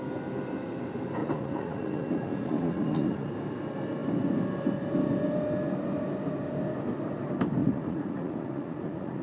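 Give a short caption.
Kintetsu 8800 series electric train pulling away and accelerating.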